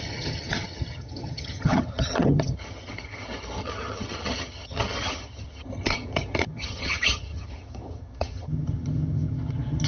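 A bathroom tap running briefly at the start, then scattered clicks, knocks and scraping of things being handled in a small room, the loudest a cluster of knocks about two seconds in. A steady low hum sets in about eight seconds in.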